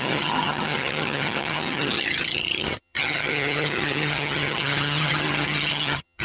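Motorcycle engine running under a rider on the move, with wind on the microphone and road noise. The sound cuts out to silence briefly twice, about three and six seconds in.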